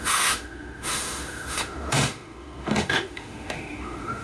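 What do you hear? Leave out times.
SodaStream bottle being taken off the carbonating nozzle.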